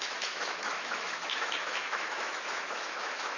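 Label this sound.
applause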